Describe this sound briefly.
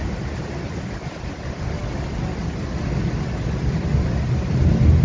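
Storm wind buffeting the microphone.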